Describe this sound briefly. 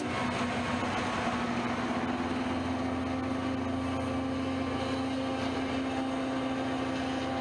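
An MBTA diesel commuter train passing close at speed.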